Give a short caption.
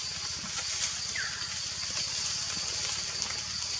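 Forest ambience: a steady high-pitched insect drone over a low rumble, with four short, falling bird chirps spread through.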